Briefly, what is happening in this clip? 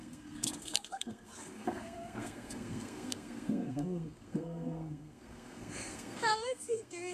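Shouting voices from a video clip played loudly through a small portable speaker.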